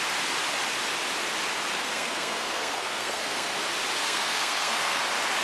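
Steady, even rushing noise of outdoor ambience, with no breaks or gusts.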